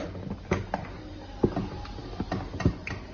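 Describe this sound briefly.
Light, irregular taps and clicks of a cake mould being worked loose from a chocolate-covered cake onto a glass dish, about a dozen scattered small knocks.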